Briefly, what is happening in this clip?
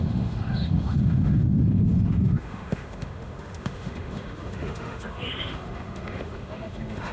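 Outdoor soccer game sound: scattered distant shouts from players and spectators across a grass field.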